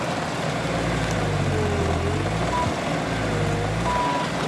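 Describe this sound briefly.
Skid steer loader's diesel engine running under load as its grapple bucket digs out a post stump, the engine note rising and falling several times with the work. Short high beeps sound now and then.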